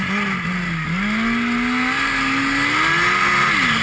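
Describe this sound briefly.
Turbocharged snowmobile engine under way across snow.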